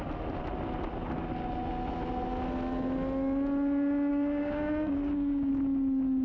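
2014 Triumph Daytona 675R's 675 cc inline-three engine running hard at high revs. Its pitch climbs gradually for about five seconds, then eases slowly down.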